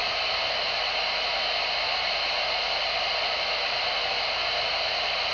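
Steady hiss of static from a Voyage CB radio's speaker with the squelch open on an empty channel, no station transmitting. A faint low hum sits under it.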